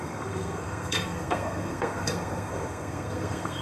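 A spoon clicking lightly against the dishes, about four short clicks, as minced meat is spooned from a plastic tub into an earthenware casserole, over a steady low kitchen hum.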